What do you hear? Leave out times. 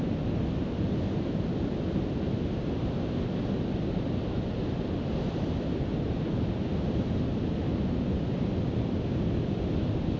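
Steady rush of surf from a rough sea, mixed with wind buffeting the microphone.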